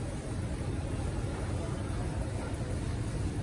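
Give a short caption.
Automatic roti-making machine running steadily: its motor-driven dough rollers, cutter and conveyor make a constant low-pitched mechanical noise with no clear beat.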